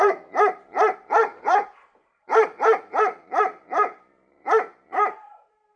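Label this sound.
dog, cat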